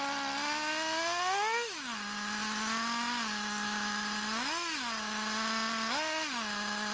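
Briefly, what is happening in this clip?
Traxxas TRX 2.5R nitro two-stroke engine in a Revo RC truck running, blipped with the throttle over and over.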